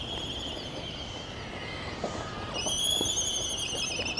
United States Minor Outlying Islands - Laysan albatross soundscape ...
Laysan albatross soundscape ... Sand Island ... Midway Atoll ... laysan albatross calls and bill clapperings ... white terns ... canaries ... open lavalier mics either side of a fur covered table tennis bat used as a baffle ... wind thru iron wood trees ... background noise ...
18 March 2012, 08:00